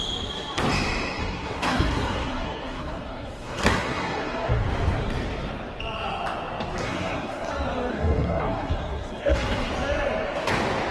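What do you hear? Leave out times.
Squash rally.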